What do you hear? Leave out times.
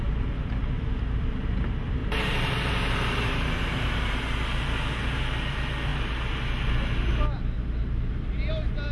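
Semi-truck diesel engine running with a low, steady rumble as the tractor-trailer moves through the lot.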